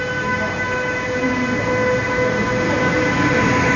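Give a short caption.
DB Class 101 electric locomotive pulling away with its coaches.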